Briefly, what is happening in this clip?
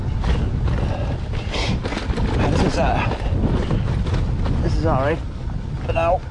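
Mountain bike rattling and knocking over a loose, stony trail, under a steady low rumble of wind and vibration on the handlebar-mounted microphone.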